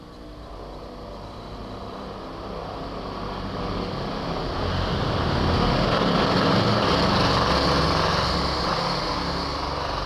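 A motor vehicle passing by: its engine and road noise grow steadily louder to a peak about six and a half seconds in, then fade away.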